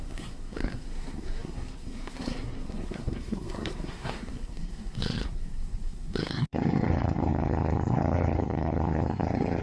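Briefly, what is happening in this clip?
Domestic cats purring.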